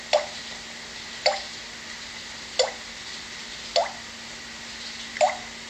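African grey parrot making a run of five short clicks, each with a brief low tone, evenly spaced a little over a second apart.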